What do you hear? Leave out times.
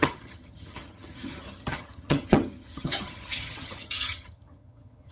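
Cardboard box and packaging of the Freebox Delta server being opened and handled by hand.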